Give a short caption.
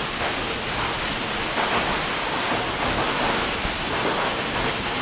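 Tall waterfall plunging down a rock cliff: a steady, even rush of falling water.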